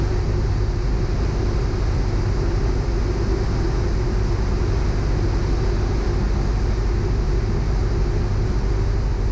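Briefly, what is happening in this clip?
Piper PA-38 Tomahawk's four-cylinder Lycoming O-235 engine and propeller droning steadily, heard from inside the cockpit during a descent.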